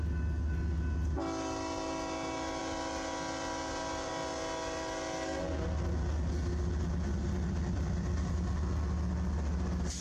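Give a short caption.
BNSF freight train's diesel locomotives droning as they approach and pass.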